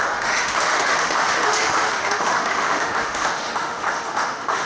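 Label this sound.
applause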